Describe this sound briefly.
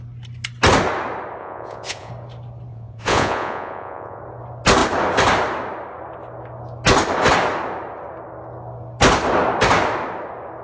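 Glock 43 9mm pistol fired shot by shot, about eighteen shots, each one echoing off the concrete of an indoor range.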